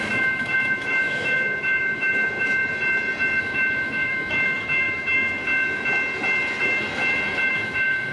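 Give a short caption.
Freight cars rolling past at a grade crossing, their wheels clacking over the rail joints, with a steady high ringing from the crossing bell.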